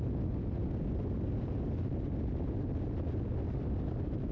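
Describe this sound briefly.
BMW R 1150 R motorcycle riding at a steady speed: its boxer twin engine running under heavy wind rush on the microphone. The sound holds steady with no gear changes or sudden events.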